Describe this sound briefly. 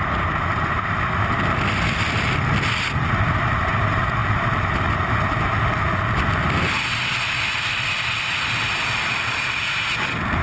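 Freefall wind rushing and buffeting over a helmet-mounted camera's microphone as a skydiver falls.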